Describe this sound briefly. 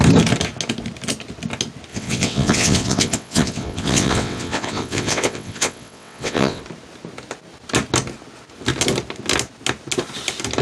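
Plastic action figures, a Marvel Select Hulk and Abomination, handled and posed against each other: a run of irregular clicks, taps and knocks from plastic joints and bodies.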